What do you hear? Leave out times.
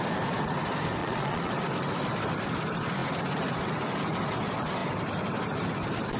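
Super Puma helicopter's twin turbine engines and main rotor running steadily at a hover, heard from inside the cabin at the open hoist door.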